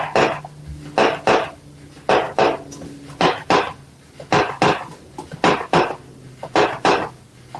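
Fish toy's tail flopping and slapping against a granite countertop in regular pairs, about one pair a second, over a faint steady motor hum.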